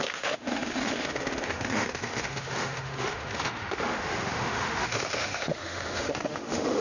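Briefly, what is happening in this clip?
Skateboard wheels rolling over rough asphalt and concrete, with frequent sharp clacks from the board throughout.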